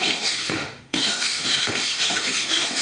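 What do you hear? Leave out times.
Hand wire brush scrubbing back and forth over freshly welded steel plate, cleaning the welds in rapid scratchy strokes with a few short pauses.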